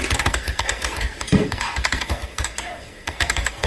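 Rapid, irregular light clicks and taps of a plastic jar and a small box being handled and opened on a kitchen counter.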